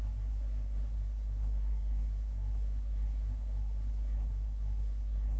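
Steady low electrical hum, a mains hum with a ladder of overtones, unchanging throughout.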